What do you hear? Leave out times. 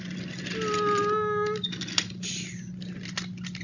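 Wooden toy train cars clicking and clacking as they are pushed along a wooden track.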